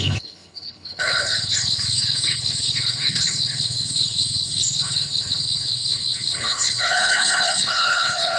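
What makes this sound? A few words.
rooster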